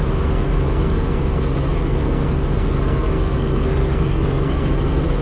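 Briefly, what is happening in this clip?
Helicopter engine and rotor running steadily, a constant loud drone with a held low hum.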